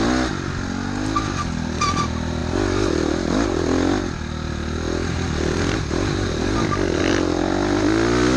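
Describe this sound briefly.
Dirt bike engine revving up and dropping back again and again as the rider works the throttle along a trail.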